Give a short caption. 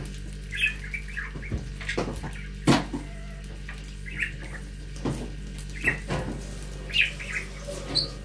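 Caged pet birds chirping in short, scattered calls, over the faint steady sizzle of sausage and egg frying on an electric raclette grill, with a few sharp clicks.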